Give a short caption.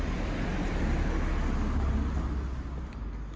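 City street traffic.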